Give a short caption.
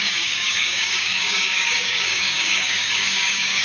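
Handheld die grinder with a yellow abrasive sanding wheel running steadily, sanding the inside of a Suzuki RGR 150's metal crankcase. It makes a continuous high hiss.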